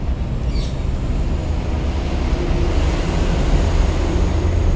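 Steady low rumble of background noise, with one brief faint high sound a little under a second in.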